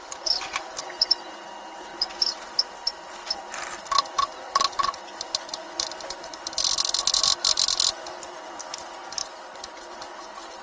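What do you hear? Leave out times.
A kitchen knife cutting raw pork belly on a wooden cutting board.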